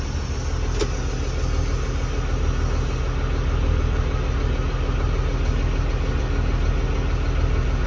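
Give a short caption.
Blue Bird Vision school bus engine idling steadily, heard from the driver's seat.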